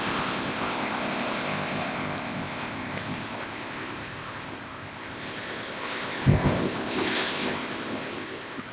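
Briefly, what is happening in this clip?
Atlantic surf breaking on the shore.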